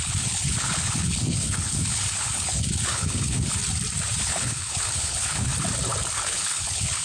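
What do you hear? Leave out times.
Water splashing and trickling as skeins of freshly dyed sheep's wool are rinsed and lifted by hand in a basin fed by a garden hose, over a steady low rumble.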